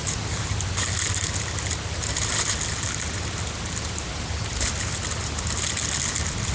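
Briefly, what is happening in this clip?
Paint being splattered onto a painting surface.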